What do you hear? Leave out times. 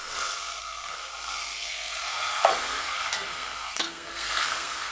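Masala paste sizzling in a hot metal wok with a little water just added, while a flat metal spatula stirs and scrapes it. A few sharp clicks sound as the spatula knocks the pan.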